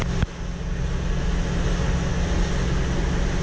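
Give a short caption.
The bus's Scania DC9 five-cylinder diesel runs steadily under way, heard from inside the cabin over road and tyre noise, with a few sharp rattles and knocks from the body.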